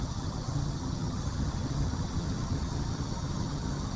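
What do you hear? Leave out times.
Steady low rumble of distant city road traffic, with no single vehicle standing out, and a faint steady high-pitched ringing on top.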